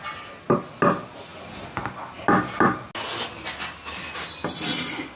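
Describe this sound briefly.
Cleaver chopping chicken blood curd on a wooden chopping board.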